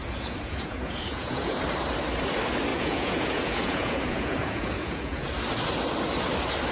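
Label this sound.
sea waves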